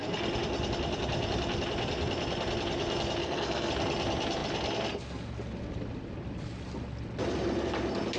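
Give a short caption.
Sailboat's Volvo Penta diesel engine started with the key.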